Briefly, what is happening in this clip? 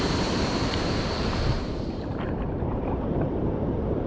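Steady rush of wind on the microphone and flowing river current.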